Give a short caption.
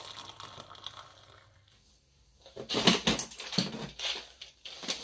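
Handling noise.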